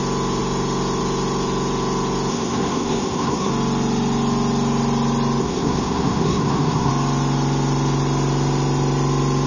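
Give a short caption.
TESTEX TU380 salt spray tester running: a steady hiss of its atomizer spraying salt fog into the chamber, over a steady machine hum.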